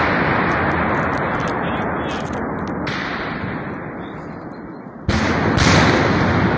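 Nearby explosions in combat. The rumble of a blast dies away slowly over about five seconds, then a second sudden loud blast comes about five seconds in.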